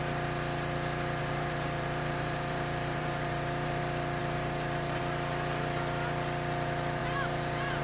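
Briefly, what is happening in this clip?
Troy-Bilt 2800 PSI gas pressure washer engine running steadily.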